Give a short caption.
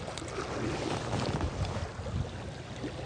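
Small waves washing against the rocks of a seawall, swelling and easing in a rough noise.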